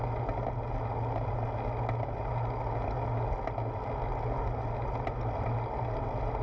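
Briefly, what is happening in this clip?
Steady low rumble of wind and road vibration picked up by a handlebar-mounted GoPro while riding a bicycle, with a few faint ticks from bumps in the road.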